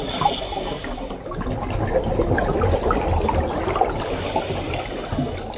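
Underwater water noise: a steady, dense crackling and bubbling, with a high hiss that comes in twice, at the start and again near the end.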